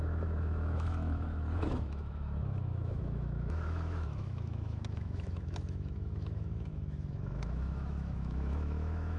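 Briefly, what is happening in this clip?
TVS Ntorq scooter's 125 cc single-cylinder engine running under throttle, with the engine note rising and falling as it goes over a bumpy dirt track.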